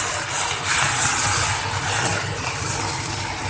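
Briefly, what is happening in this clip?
Chopped tomatoes sizzling in hot oil with fried onions in an iron kadhai, stirred with a steel spoon; the sizzle slowly dies down.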